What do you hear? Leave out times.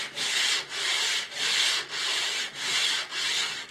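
Hand sanding of a wooden kayak hull.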